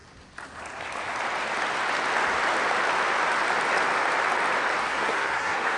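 Audience applauding, starting about half a second in and quickly building to steady, sustained clapping.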